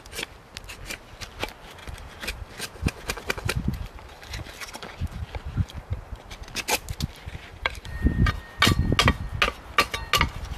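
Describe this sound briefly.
Small hatchet chopping birch kindling.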